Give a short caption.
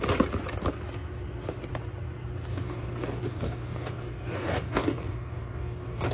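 Louis Vuitton Speedy handbag being handled and searched inside, with rustling and scraping of the bag and its zipper hardware in several short bursts, over a steady low hum.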